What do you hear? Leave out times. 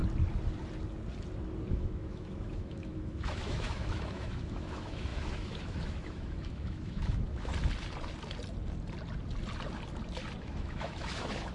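Wind rumbling on the microphone.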